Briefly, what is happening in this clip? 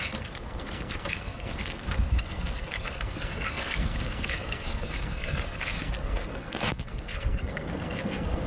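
Mountain bike riding along a bumpy grass farm track.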